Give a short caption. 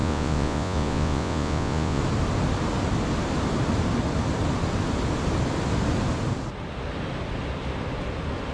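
River water rushing through a rocky gorge and over rapids, a loud, steady rush of noise.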